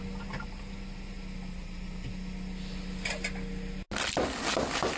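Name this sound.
crushing chips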